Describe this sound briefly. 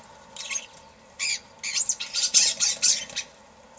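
Common starlings calling.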